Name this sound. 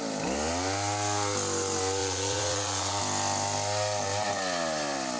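chainsaw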